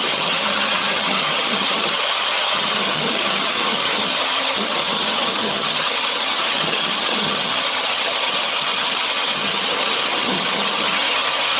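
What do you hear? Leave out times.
Craftsman 2 hp router on a CNC Mogul machine, spinning steadily at high speed as its bit cuts into a cedar picket. Under it the machine's drive motors hum in low tones that repeatedly rise and fall in pitch as the head speeds up and slows along the cut.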